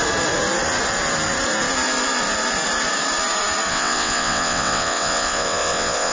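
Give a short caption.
A steady rushing noise, even in loudness throughout, with faint tones wavering slowly in pitch through it.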